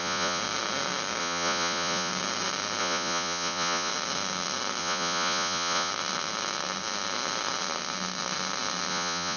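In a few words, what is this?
welder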